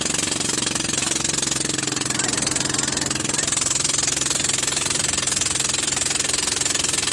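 Small outrigger fishing boat's engine running steadily while the boat is underway, a constant loud drone, with water rushing and splashing along the hull.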